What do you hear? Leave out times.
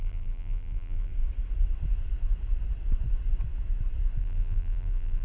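Wind buffeting the microphone of a GoPro riding on a moving whippet's back: a loud, steady low rumble.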